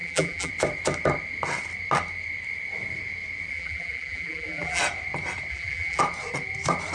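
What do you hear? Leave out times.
Cleaver chopping red onion on a wooden cutting board.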